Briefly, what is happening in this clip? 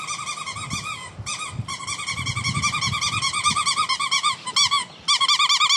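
Young dog whining.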